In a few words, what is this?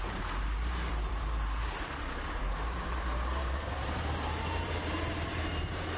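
garbage truck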